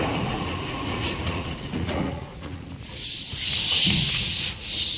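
Two long airy hisses back to back, each about a second and a half, starting about three seconds in, with a short break between them.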